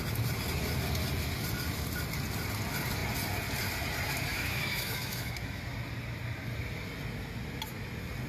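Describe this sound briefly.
Wooden pestle grinding peanut sauce for gado-gado on a flat stone mortar (ulekan and cobek), a continuous scraping rumble.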